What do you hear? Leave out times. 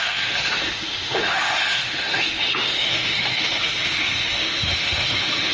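Chicken pieces frying in thick onion masala in a kadai, sizzling, while a metal spatula stirs and scrapes the pan with scattered clicks and knocks.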